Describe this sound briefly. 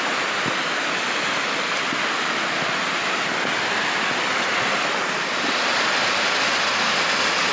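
Steady rush of water from a mountain waterfall or stream.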